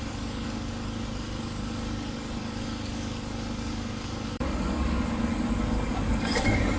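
Street ambience with a vehicle engine running steadily. The sound drops out and changes abruptly about four seconds in.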